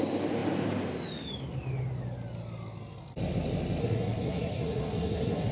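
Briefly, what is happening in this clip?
Duramax turbodiesel V8 engine in several spliced clips that change abruptly from one to the next.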